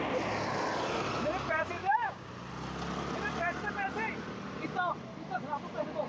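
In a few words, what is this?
traffic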